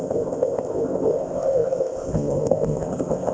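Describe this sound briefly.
Muffled underwater noise of a scuba dive recorded through a camera housing.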